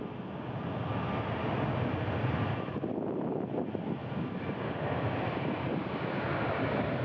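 Steady rushing roar of a jet airliner's engines, with wind buffeting the microphone.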